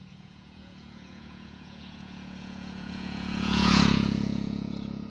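A motorcycle approaching and passing close by, its engine growing louder to a peak about three and a half seconds in, then fading away.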